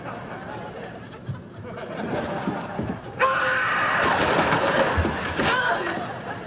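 Studio audience laughter, building gradually, then breaking into much louder laughter about three seconds in and easing off near the end.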